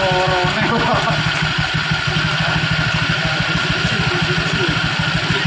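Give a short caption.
Motor scooter engines.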